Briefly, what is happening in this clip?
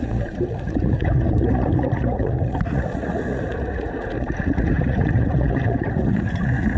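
Scuba regulator breathing heard underwater.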